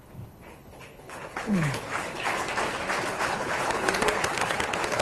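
A room of guests applauding, starting about a second in and carrying on steadily. As it begins, one voice gives a short falling call.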